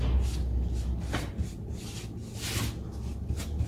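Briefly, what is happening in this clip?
Round wax brush rubbing neutral wax onto an MDF picture frame.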